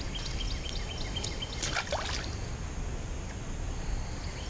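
A small sunfish released by hand, splashing once into the pond about two seconds in.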